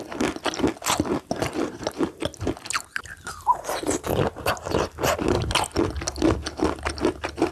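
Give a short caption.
Close-miked mouth sounds of someone eating spoonfuls of a soft grey food: a dense run of quick, crisp crunches and wet chewing clicks that keeps going with only brief pauses.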